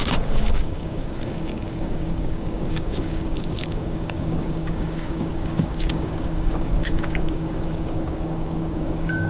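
Steady low hum of the boat's Suzuki outboard motor running, with wind rumbling on the microphone. A few light clicks from fishing tackle being handled, and a brief thin high beep near the end.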